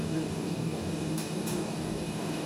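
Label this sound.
elevator pump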